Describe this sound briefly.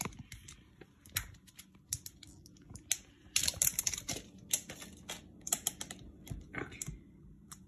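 Plastic tortilla-wrap bag crinkling and rustling in short bursts as the tortillas are handled, with scattered light clicks and taps.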